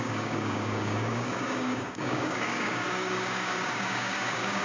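Electric countertop blender running at speed, mixing eggs, sugar and powdered milk into a batter. It dips briefly about two seconds in, then runs on with a higher whirr.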